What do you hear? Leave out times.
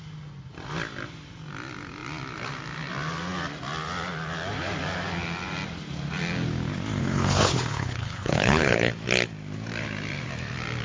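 Motocross bike engines revving up and down on the track, their pitch rising and falling again and again with the throttle.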